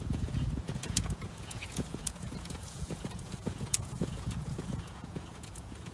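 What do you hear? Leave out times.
Hoofbeats of a ridden pony moving around a sand arena.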